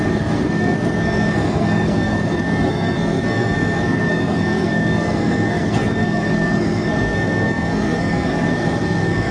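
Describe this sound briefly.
Airbus A330-200 jet engines heard from inside the passenger cabin during the climb after takeoff: a loud, steady drone.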